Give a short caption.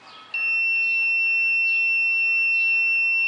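A 5 V buzzer on an Arduino current-monitoring circuit sounding one continuous high-pitched tone.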